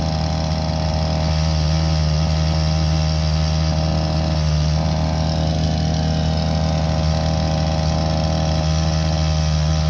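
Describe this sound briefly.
Diesel utility tractor engine running steadily at a constant speed, close by.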